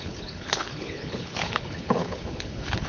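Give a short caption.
Footsteps on dry leaf litter and twigs, a string of irregular steps with sharp snaps.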